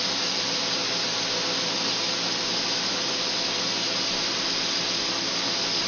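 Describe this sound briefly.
Shelled corn hissing as it pours from a John Deere combine's unloading auger into a grain wagon, over the combine's engine.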